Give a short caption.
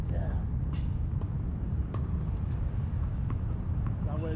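Tennis balls struck by racquets and bouncing on a hard court.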